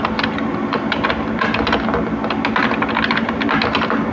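Computer keyboard keys being pressed in an irregular run of clicks.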